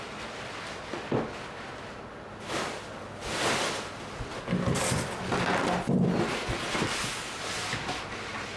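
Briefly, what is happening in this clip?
Paper napkins and paper towels being crumpled and rustled in irregular bursts while a wooden cutting board is cleared and wiped.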